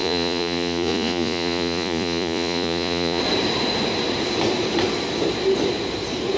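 DEC741 diesel-electric inspection railcar rolling slowly past along a station platform: a steady running rumble with a thin, steady high-pitched squeal and irregular clicks from the wheels crossing rail joints.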